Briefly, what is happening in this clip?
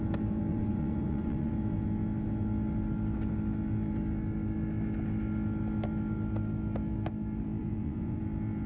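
Airbus A330-300 jet engine running at takeoff thrust, heard from inside the cabin beside the engine: a loud, steady drone with several held tones through the takeoff roll and climb-out.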